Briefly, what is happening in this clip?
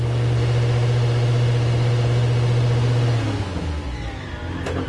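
VW Scirocco I 16V race car's four-cylinder engine running at a constant pitch.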